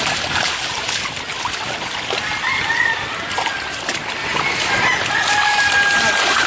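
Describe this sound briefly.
A bullmastiff and a German shepherd splashing as they wade through shallow sea water, with a sharp splash now and then.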